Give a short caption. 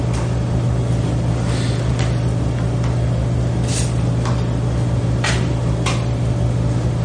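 Steady low hum of a classroom's machinery, with a scattered series of small sharp clicks and taps.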